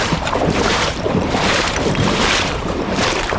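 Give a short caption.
Footsteps wading through shallow flood water.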